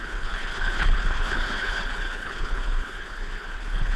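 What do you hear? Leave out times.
Rushing whitewater around a whitewater kayak running a rapid, heard from on the boat as a steady rush.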